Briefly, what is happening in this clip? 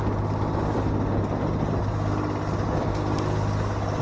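Outrigger fishing boat's engine running steadily at cruising speed, a constant low hum, with water rushing and spraying along the hull.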